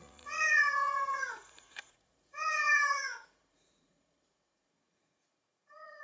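Domestic cat meowing at a locked glass door to be let out: two loud meows about a second apart, each falling in pitch, and a fainter third meow near the end.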